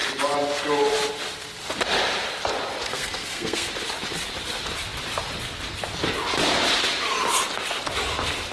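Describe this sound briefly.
Heavy strongman implements, a sandbag and a steel beer keg, being gripped, lifted and set down on a concrete floor, with about half a dozen sharp thuds spread through, in a large echoing warehouse. Shouted voices come and go over it.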